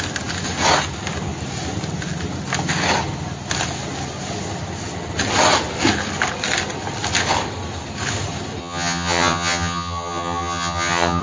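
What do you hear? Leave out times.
Fingers scraping and rubbing sand against the inside wall of a bowl: a run of irregular, gritty scrapes.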